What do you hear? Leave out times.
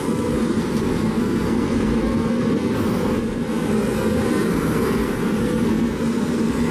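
SEPTA Silverliner IV electric multiple-unit commuter train running past at close range: a steady rumble of wheels on rail with a steady hum from the train.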